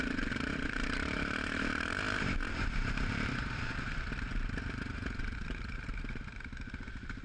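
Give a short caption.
Single-cylinder supermoto motorcycle being ridden, heard from the rider's helmet: the engine revs up and down through turns and straights, with wind rushing over the microphone.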